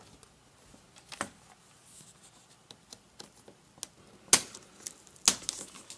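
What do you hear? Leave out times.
Plastic screen bezel of a Lenovo ThinkPad T470s being pried off by fingernail, snapping loose from the lid in a series of sharp clicks and snaps.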